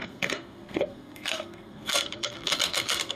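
An irregular series of sharp clicks and light knocks of small hard objects, sparse at first and coming thick and fast in the second half.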